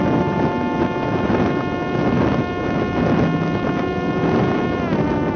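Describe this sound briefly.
Parrot Disco's electric pusher motor and propeller giving a steady, high buzzing whine in flight, over rushing wind noise.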